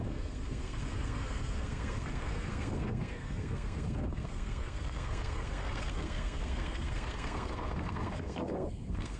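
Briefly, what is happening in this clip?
Wind buffeting a GoPro's microphone as a mountain bike rides fast down a dirt singletrack, over a steady rumble of knobby tyres rolling on dirt and gravel.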